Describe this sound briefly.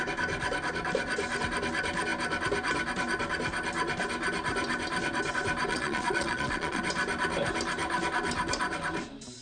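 A saw blade rasps rapidly and continuously as it cuts the excess top off a metal toilet closet bolt at the base of the bowl.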